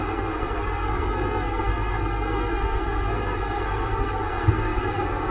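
Steady background noise with a low rumble and no speech. A single soft thump near the end.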